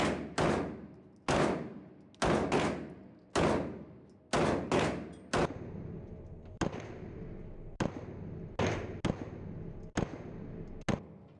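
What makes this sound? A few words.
gunshot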